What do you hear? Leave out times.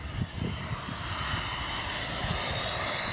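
A Boeing 777-300ER's jet engines on landing approach, growing louder with a faint falling whine.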